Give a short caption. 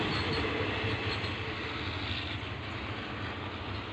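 Red-and-cream passenger coaches of a State Railway of Thailand train passing at speed, their wheels running loudly over the rails.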